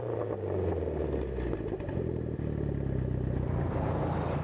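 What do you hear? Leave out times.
Mitsubishi Lancer Evolution X's turbocharged 2.0-litre four-cylinder revved while stationary through an ETS quiet aftermarket exhaust.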